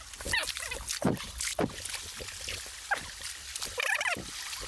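Leaves, ferns and twigs rustling and snapping irregularly as someone pushes on foot through dense undergrowth, with a short voice-like sound about four seconds in.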